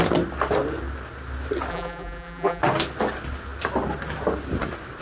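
A rubber flip-flop dropped down onto cave rock, then a series of scattered knocks and scrapes on the rock as someone climbs down, the loudest knock about three seconds in.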